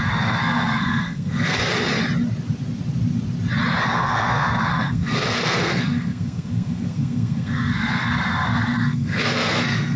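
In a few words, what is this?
breathing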